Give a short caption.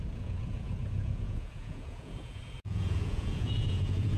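City traffic heard from inside a moving taxi through its open window: a steady rumble of engines and tyres.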